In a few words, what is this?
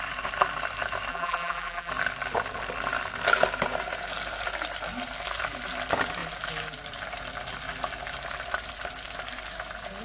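frying onions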